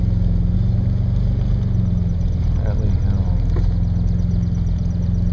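Car engine and road noise running steadily at low speed, heard from inside the cabin as a continuous low hum.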